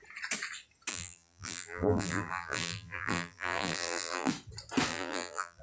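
Footsteps on dry leaf litter and dirt, short crackling steps about two a second.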